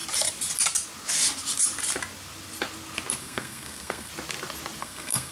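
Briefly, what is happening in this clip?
Hands handling a smartphone's retail packaging.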